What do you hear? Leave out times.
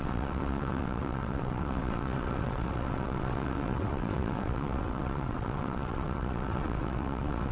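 Steady road noise heard from inside a car cruising at highway speed: tyres on the pavement and the car running, with a faint steady whine above it and no change throughout.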